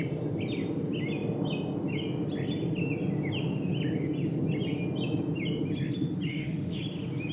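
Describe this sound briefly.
Songbirds chirping in rapid, continuous chatter.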